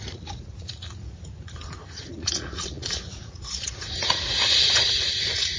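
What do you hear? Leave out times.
Close-up chewing and crunching of fast food, with many small crisp mouth clicks.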